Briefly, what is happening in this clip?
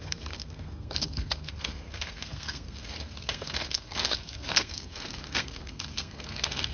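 Scraping and rustling of a climbing hunter's gear and boots against a tree trunk and Sladder rungs.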